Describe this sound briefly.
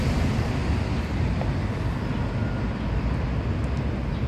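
Road traffic.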